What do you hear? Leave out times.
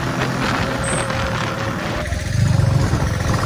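Motorcycle engine running while being ridden along, with a steady engine note and road noise.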